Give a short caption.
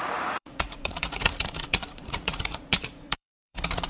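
Typing on a computer keyboard.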